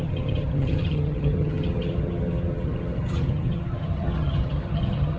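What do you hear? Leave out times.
City bus running, a steady low engine and road rumble.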